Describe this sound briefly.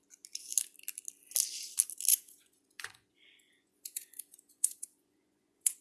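Shell being cracked and picked off a hard-boiled egg by hand: irregular small crackles and scratches in clusters, with short pauses between.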